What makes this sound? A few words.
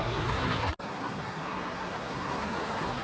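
stream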